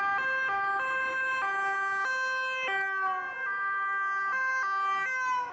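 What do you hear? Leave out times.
Two-tone sirens of Dutch police cars on an urgent run, passing with road and engine noise.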